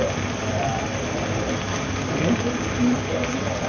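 Kuetiau noodles, cabbage and tofu sizzling in the sauce of a hot aluminium wok: a steady frying hiss. A single sharp click comes near the end.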